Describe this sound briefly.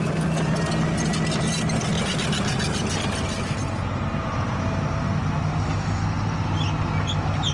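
New Holland D180 crawler dozer working, its diesel engine revving up as it pushes soil and its steel tracks clattering.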